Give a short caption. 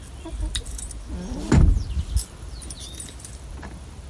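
Metal jingling and scattered clicks from the latch of a wooden henhouse door being worked by hand.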